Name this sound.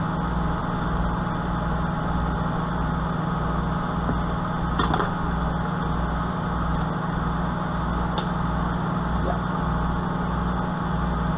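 machine hum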